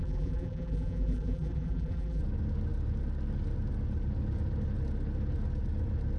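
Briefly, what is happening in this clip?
Light aircraft's piston engine and propeller running steadily, heard from inside the cockpit as a loud, even drone.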